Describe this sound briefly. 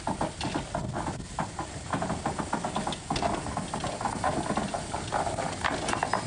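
Narrow-gauge 0-4-0 tank steam locomotive (1908 Orenstein & Koppel No. 16 Cementa) working slowly past: irregular knocks and clanks.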